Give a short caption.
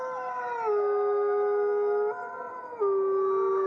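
Gray wolves howling in chorus: several long howls overlap, the loudest each starting on a high note and stepping down to a lower held note.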